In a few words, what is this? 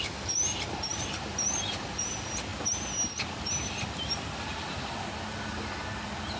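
dog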